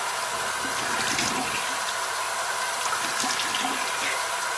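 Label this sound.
water tap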